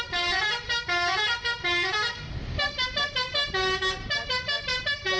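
A tour bus's basuri telolet horn playing a fast tune of short stepped notes, breaking off for a moment about two and a half seconds in and then carrying on.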